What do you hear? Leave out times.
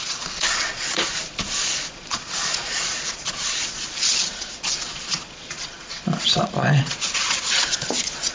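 Cardstock cards being handled, folded and slid across a paper craft mat.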